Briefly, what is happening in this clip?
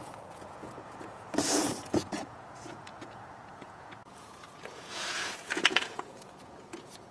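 Hands handling an oxygen sensor wiring harness and pushing it into its plastic retaining clips. Scattered small clicks and rustles, with three louder scraping rustles.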